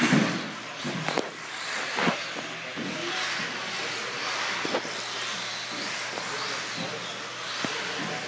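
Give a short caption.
Radio-controlled 4WD buggies racing on an indoor carpet track: a steady high-pitched whir of motors and tyres, broken by several sharp knocks.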